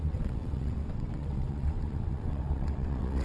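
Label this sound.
wind noise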